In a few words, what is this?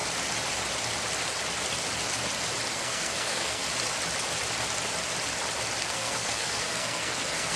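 waterfall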